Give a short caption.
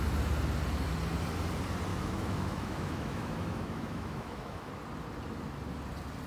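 Road traffic on a busy city avenue: cars and buses passing.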